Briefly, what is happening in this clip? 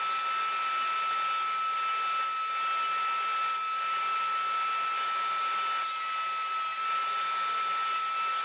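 Jointer (surface planer) of an SCM combination woodworking machine running with a steady hum.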